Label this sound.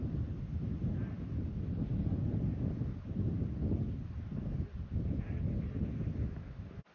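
wind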